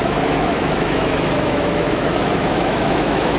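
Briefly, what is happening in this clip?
Go-kart engine running at racing speed, its pitch rising and falling with the throttle, over a steady rush of noise.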